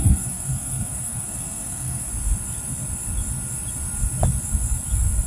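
Steady, high-pitched chorus of insects chirring over a low, uneven rumble, with a single faint click about four seconds in.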